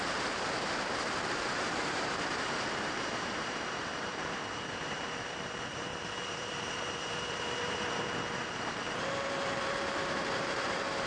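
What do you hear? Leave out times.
Onboard sound of a Freewing 70mm electric-ducted-fan F-35 RC jet in flight: a steady rush of air over the airframe with a thin fan whine on top.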